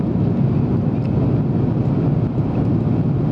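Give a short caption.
Steady cabin roar inside an Airbus A330-300 in flight: engine and airflow noise heard at a window seat, deep and even.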